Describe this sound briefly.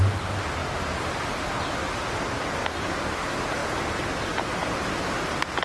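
Heavy thunderstorm rain and storm water pouring down a flooded ramp, a steady hiss.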